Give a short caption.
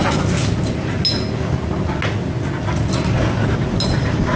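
Two dogs play-fighting on a fabric-covered couch: panting and scuffling.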